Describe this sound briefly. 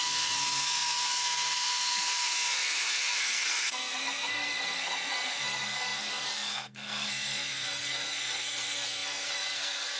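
A die grinder with a flame burr runs at a steady high-pitched whine while grinding wood.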